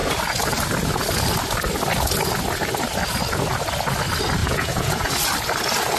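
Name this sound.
water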